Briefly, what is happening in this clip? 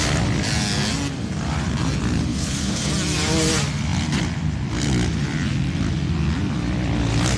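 Off-road motorcycle engines running and revving loudly, rising and falling in pitch.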